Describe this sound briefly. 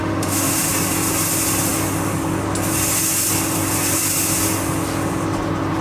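Record Power AC400 air filtration unit's fan running steadily on speed 3 with a low hum. Over it a fog machine sprays in hissing bursts.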